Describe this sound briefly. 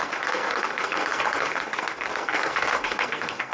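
Audience applauding: many overlapping hand claps.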